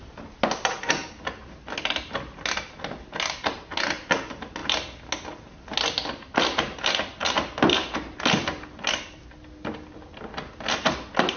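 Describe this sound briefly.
Hand ratchet clicking as screws are tightened up under a car's rear bumper.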